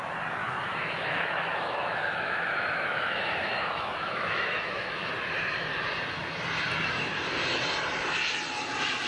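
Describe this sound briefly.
A Learjet's twin jet engines swelling to a loud steady rush as it climbs out and passes overhead.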